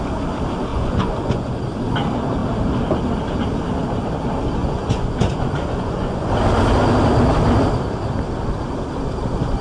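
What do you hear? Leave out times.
Class 465 Networker electric multiple unit running, a steady loud rumble of traction motors and wheels on the rails with scattered clicks of wheels over rail joints.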